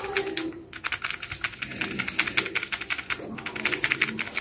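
Instant coffee powder poured from a sachet into a ceramic mug: faint, rapid, irregular ticking and rustling of the granules and the packet.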